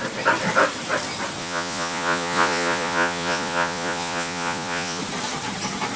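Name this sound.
dog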